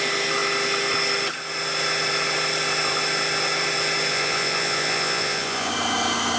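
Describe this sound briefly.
AL960 metal lathe running, turning down a 4140 steel bar: a steady whine from the machine's drive with the cut going on. The pitch of the whine shifts a few times.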